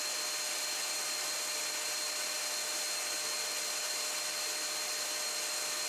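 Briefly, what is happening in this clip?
Housmile handheld UV-C bed vacuum, a 400-watt unit, running steadily: even motor and airflow noise with a constant high whine.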